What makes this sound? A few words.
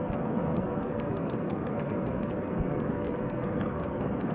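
paramotor engine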